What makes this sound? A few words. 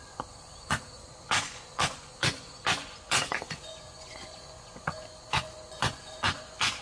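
chopping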